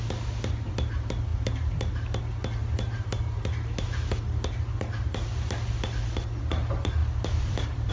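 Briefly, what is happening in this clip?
Tok Sen massage.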